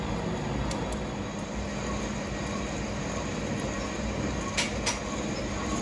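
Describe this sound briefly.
Metal lathe running, turning the steel shank of a cast crane hook.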